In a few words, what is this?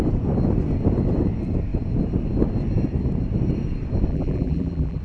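jet engine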